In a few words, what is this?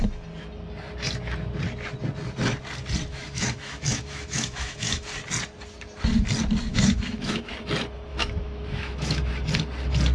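hand saw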